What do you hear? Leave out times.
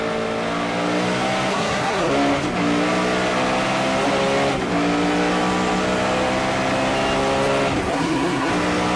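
Sunbeam Lotus race car's 2.2-litre four-cylinder engine pulling hard at racing speed.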